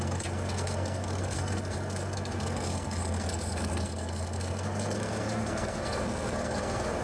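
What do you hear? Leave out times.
Cessna 182 Skylane's six-cylinder piston engine and propeller running at low taxi power, heard from inside the cockpit. A steady low drone that shifts slightly in pitch a couple of times.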